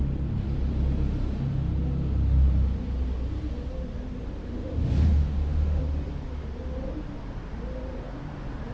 Perugia, Italy - pigeons
pigeons, street ambience, traffic